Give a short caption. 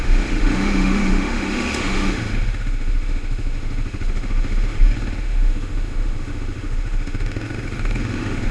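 Suzuki LT-Z400 sport quad's single-cylinder four-stroke engine running under varying throttle while riding over rough, leaf-covered ground.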